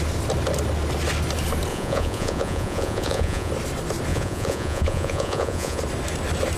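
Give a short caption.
Scattered light clicks and scrapes of plastic interior trim panels being refitted by hand, over a steady low rumble.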